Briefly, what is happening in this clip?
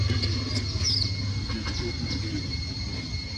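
Insects droning steadily on two high, unbroken pitches, with faint quick ticks above them.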